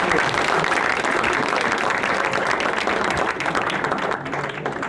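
Audience applauding, many people clapping at once, the applause slowly dying down before it cuts off abruptly.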